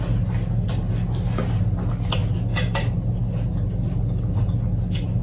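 A metal fork clicking against a glass fruit bowl a few times, over a steady low hum.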